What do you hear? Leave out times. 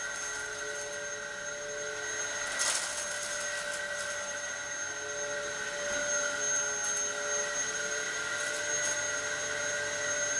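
Dyson DC07 Origin upright vacuum cleaner running on carpet: a steady motor whine made of several tones, with scattered sharp clicks as grit and other debris are sucked up.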